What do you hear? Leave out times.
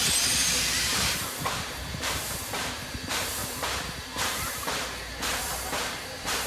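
Steam locomotive letting off steam.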